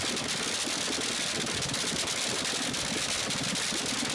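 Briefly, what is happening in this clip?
Front-engine AA/FD fuel dragster's supercharged, nitromethane-burning V8 cackling at idle, loud and steady throughout.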